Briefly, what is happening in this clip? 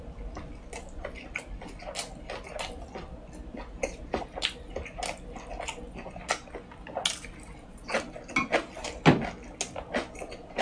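Close-miked mouth sounds of a man chewing a mouthful of gimbap: a steady run of small, irregular wet clicks and smacks.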